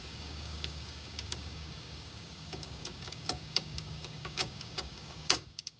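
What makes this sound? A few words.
ratchet wrench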